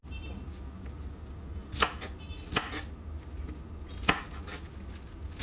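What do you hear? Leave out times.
Kitchen knife chopping leafy greens, napa cabbage and green onions on a wooden cutting board.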